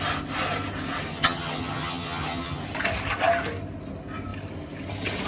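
Sponge scrubbing a cast iron skillet at a kitchen sink with cold tap water running: a rough rubbing and swishing that comes and goes, with a single sharp knock about one and a half seconds in.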